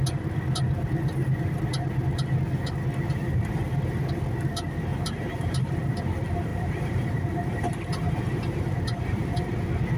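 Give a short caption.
Steady low engine and road rumble inside a semi-truck cab cruising on a motorway.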